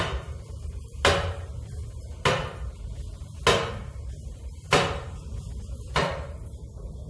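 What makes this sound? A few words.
tube roller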